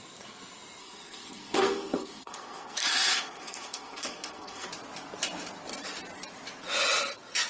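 A countertop toaster oven being loaded and set: a single sharp clunk a couple of seconds in as the lasagna tray goes in and the door shuts, then short rasps and small clicks as the control knobs are turned.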